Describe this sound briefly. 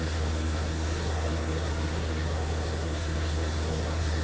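Borewell drilling rig running steadily and loudly with a deep, unbroken hum, while water and slurry blown up out of the bore gush and splash out from under the rig: the bore is yielding water.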